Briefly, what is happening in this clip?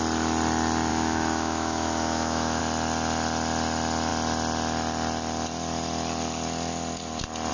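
Home-built replica of Tesla's mechanical oscillator, a steel air-driven piston on a magnetic spring, running on low-pressure compressed air.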